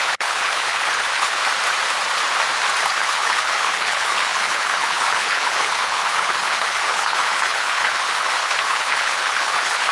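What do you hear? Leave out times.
Steady gentle rain falling, an even, unbroken hiss of many drops.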